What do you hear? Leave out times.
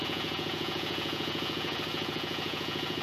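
Large belt-driven band saw running steadily while its blade rips lengthwise through a big log, with a continuous machine drone and a high whine from the blade.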